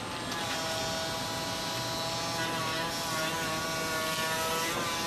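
Volvo ECR25 Electric battery-powered compact excavator working: a steady whine from its electric motor and hydraulic pump, with no diesel engine note. The pitch bends briefly at the start and again near the end as the machine's load changes.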